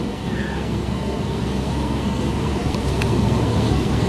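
Low engine rumble from a distant motor vehicle, slowly growing louder, with a short high chirp about half a second in.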